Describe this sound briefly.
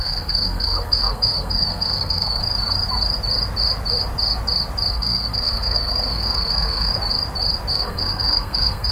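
A night insect chirping on one high pitch in a steady run of evenly spaced pulses, over a faint low rumble.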